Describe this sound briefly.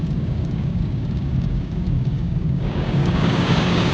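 Automatic car wash machine heard from inside the car: its motors hum steadily while the rotating brushes and water work over the windscreen and body.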